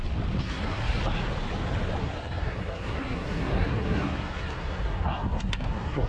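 Wind buffeting the microphone, with small waves washing and splashing over a rock ledge.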